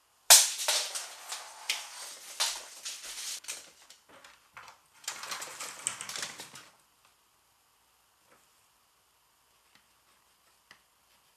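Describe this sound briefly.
A steel tape measure being pulled out and handled, making bursts of rattling and clicking.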